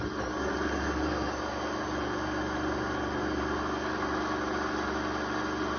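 Vitamix blender motor switched on and running at a steady speed, blending a liquid batter of eggs, milk and flour.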